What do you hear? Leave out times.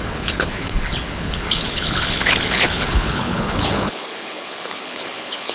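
Milk being poured in a thin trickle into a steel bowl, a steady liquid hiss with small splashes.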